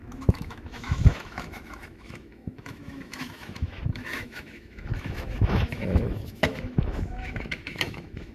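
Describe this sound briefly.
Irregular clicks, taps and scrapes of a plastic Nest thermostat base plate being handled against a wall as the thermostat wires are pushed through it.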